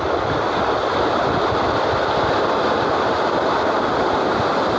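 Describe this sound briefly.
Surf on a sandy beach: a steady wash of waves that swells and eases slowly, with low wind rumble on the microphone.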